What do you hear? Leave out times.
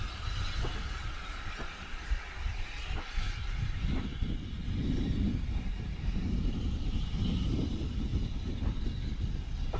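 Vintage wooden-bodied railway carriages rolling past on the track with a steady rumble and wheels clicking over the rail joints.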